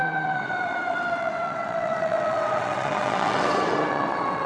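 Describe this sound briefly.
Fire truck siren wailing: it climbs quickly to a high pitch.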